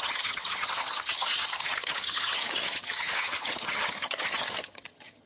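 Foil wrapper of a trading-card pack crinkling loudly as it is torn open by hand, a dense crackle that dies away about five seconds in.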